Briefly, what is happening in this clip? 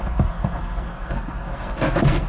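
A dull knife sawing through packing tape on a cardboard box: scattered scrapes and small clicks.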